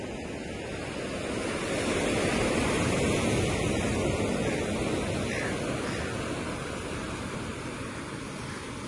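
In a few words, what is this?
waves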